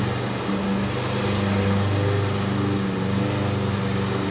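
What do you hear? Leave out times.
Walk-behind gas lawn mower engine running steadily while cutting grass.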